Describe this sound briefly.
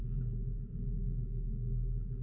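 Boat engine running steadily at idle, a constant low drone.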